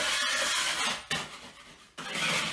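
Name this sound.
taping knife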